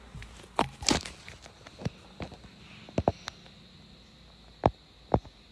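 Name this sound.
knocks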